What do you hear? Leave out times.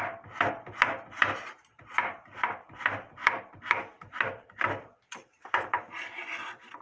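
Chef's knife chopping cucumber on a wooden cutting board.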